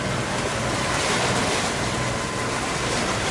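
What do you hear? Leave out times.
Motorboat engine running steadily under load while it pulls a grounded sailboat by a line to its masthead, with water rushing past the hull and wind buffeting the microphone.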